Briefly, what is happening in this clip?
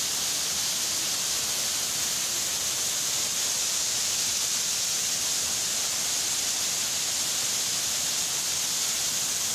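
Steady, loud rush of a waterfall's falling water.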